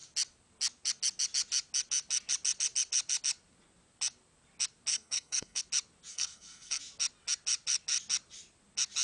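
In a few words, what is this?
budgie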